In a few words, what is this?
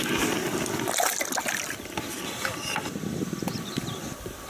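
splash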